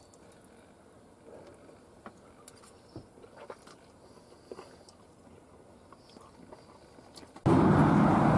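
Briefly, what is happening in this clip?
A road vehicle going past.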